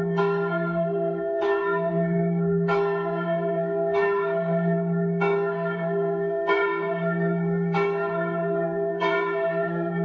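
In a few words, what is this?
church bell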